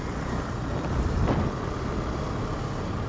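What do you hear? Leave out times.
KTM Duke 250's single-cylinder engine running under way, its note rising and falling as the rider accelerates and eases off, with wind rushing over a chest-mounted camera's microphone.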